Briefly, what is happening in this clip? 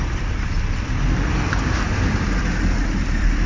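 4x4 off-road vehicle's engine running steadily while driving a rough track.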